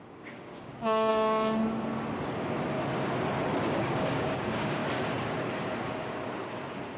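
An electric locomotive's horn sounds once, a loud steady tone about half a second in that lasts about a second, followed by the steady rumble of the train running on the rails.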